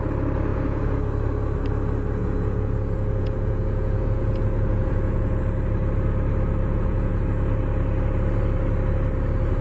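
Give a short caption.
Mack MP7 diesel engine idling steadily, heard from inside the truck's cab.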